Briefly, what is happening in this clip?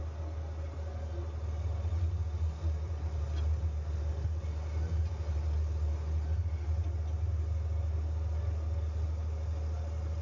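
Tracked excavator's diesel engine running steadily with a deep hum.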